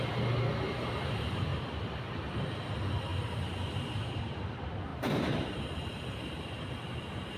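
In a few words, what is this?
van tailgate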